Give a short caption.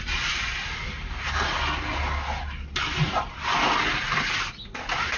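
Flat steel trowel scraping and smoothing wet cement across the floor of a basin, stroke after stroke.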